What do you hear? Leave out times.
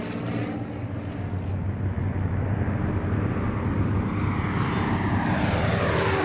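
WWII piston-engine fighters (P-40 Warhawk, P-38 Lightning, P-51 Mustangs) making low passes. Their V-12 engines swell as each plane comes in and drop in pitch as it goes by, four passes in all.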